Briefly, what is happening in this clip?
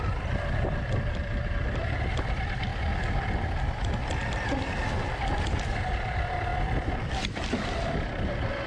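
On-board sound of an RC truck driving over grass and dirt.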